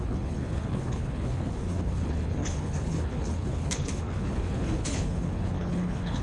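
Steady low mechanical hum of a running motor, with a few faint short clicks.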